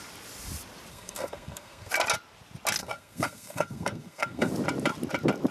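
A run of sharp small metallic clicks and taps, some with a brief ring, then strong gusty wind buffeting the microphone from about four and a half seconds in.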